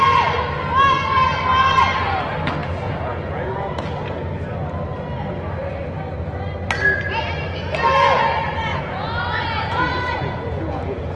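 Players shouting calls across a large echoing indoor hall during softball infield practice, broken by sharp smacks of softballs being hit and caught, the loudest one near the end.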